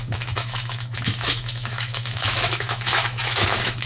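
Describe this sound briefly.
A foil trading-card pack being torn open and crinkled by hand.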